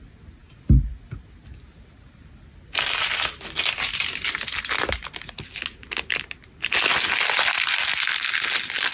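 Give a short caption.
Small plastic parts bag crinkling and rustling as it is handled and opened.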